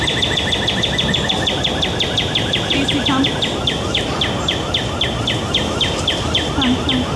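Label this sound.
animal call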